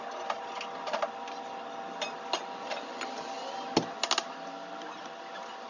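Light clicks and knocks of coasters and ceramic mugs being set down on a wooden serving tray, the loudest knock a little past halfway with a quick clatter just after, over a steady machine hum.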